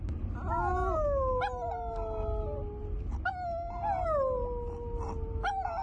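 Chihuahua howling: several long howls, each sliding down in pitch, over the low rumble of a car cabin on the road.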